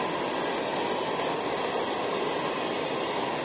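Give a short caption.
CSX freight train's loaded open-top hopper cars rolling past a grade crossing at speed, a steady unbroken rumble of wheels on rail.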